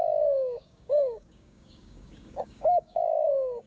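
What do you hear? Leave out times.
Spotted dove cooing its territorial call.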